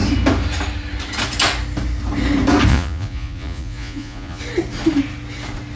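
Wooden spoon scraping and knocking against a nonstick frying pan while stirring meatballs and peppers, with a handful of short knocks and one louder knock about three seconds in.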